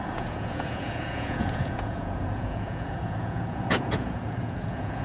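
Car driving, heard from inside the cabin: a steady low rumble of engine and tyres. A thin high whine rises in pitch from about half a second in to two seconds in, and a single sharp click sounds about four seconds in.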